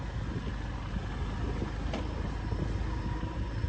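Engine running steadily with a low rumble, with a single short click about two seconds in.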